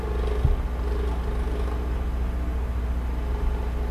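Steady low hum with faint background noise and no speech, broken once by a soft low thump about two-thirds of a second in.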